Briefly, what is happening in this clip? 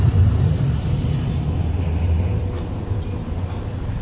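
Low rumble of city street traffic.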